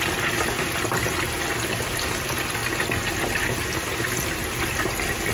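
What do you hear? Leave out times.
Tamban (small sardine-like fish) deep-frying in a pan of hot oil: a steady sizzle with many small pops and crackles as more fish are dropped in.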